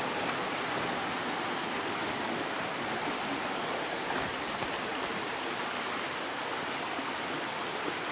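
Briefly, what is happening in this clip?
Rocky forest creek running steadily over stones and small cascades, a constant rush of water.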